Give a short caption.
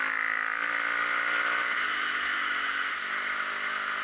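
Dirt bike engine running under the rider, accelerating through the gears: its pitch climbs and drops back at each shift.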